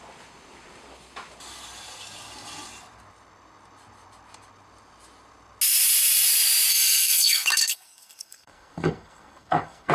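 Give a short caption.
Workshop handling sounds: a series of sharp knocks of wooden boards and tools being set down and moved.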